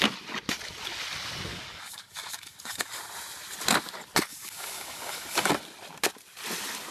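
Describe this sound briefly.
Skimboards skimming over shallow water: spray and splashing, broken by sharp slaps and knocks as boards hit the water and a wooden rail box, several times.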